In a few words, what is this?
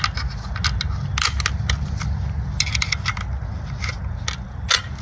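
clicks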